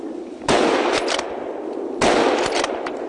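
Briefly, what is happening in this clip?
A hunting rifle fired in quick succession at running wild boar.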